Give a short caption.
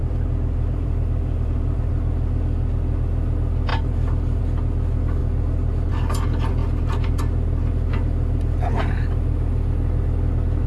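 An engine idling steadily, with occasional short metallic clinks and taps as a steel pin is worked into a dozer's track idler yoke.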